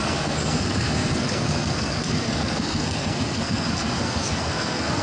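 Heavy goods trucks' diesel engines running at low speed as they pull across, a steady low rumble of engine and road traffic noise.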